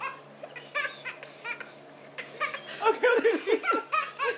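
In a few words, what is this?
toddler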